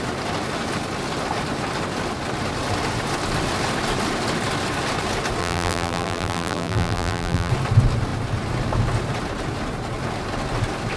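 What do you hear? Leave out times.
Steady rain falling.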